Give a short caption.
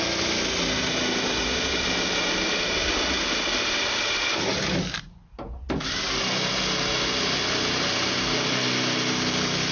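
A 20V cordless drill runs steadily at full speed, boring a hole through a pickup truck's rear body panel.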